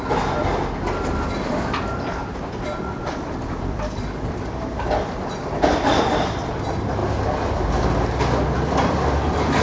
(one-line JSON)
{"title": "Northwest Berkeley, Berkeley, CA, USA - recycling center 2.", "date": "2012-03-27 11:30:00", "description": "five months later, same place -- bottles return worth $17.01, unfortunate business but good noisy, industrial recording", "latitude": "37.88", "longitude": "-122.31", "altitude": "4", "timezone": "America/Los_Angeles"}